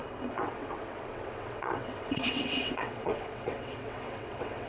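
Wooden spatula scraping and knocking against a nonstick frying pan while stirring cashews and raisins frying in ghee. Irregular scrapes and taps, the loudest about two and a half seconds in, die away after about three and a half seconds.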